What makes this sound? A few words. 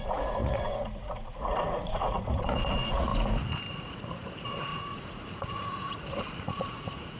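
sailboat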